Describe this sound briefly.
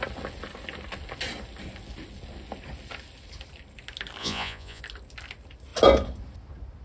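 Kitchen knife slicing chili peppers on a wooden cutting board.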